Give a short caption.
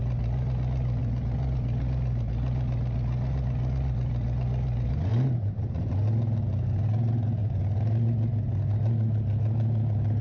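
Engine of a 1972 Sanger shovelnose hydroplane running steadily at low speed as the boat comes in off plane.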